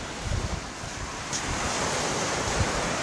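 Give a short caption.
Wind buffeting the phone's microphone in gusty rumbles over a steady hiss of surf on a beach.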